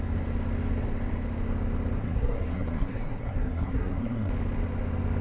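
Yamaha Ténéré 700's 689 cc parallel-twin engine running at a steady speed while the bike rides along, with no revving or gear changes.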